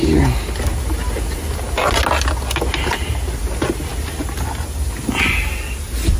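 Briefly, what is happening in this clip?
Hands working a wiring harness and plastic dash trim behind a Jeep's dashboard: scattered sharp clicks and handling noises over a steady low rumble.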